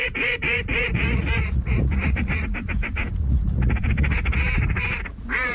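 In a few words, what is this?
snow geese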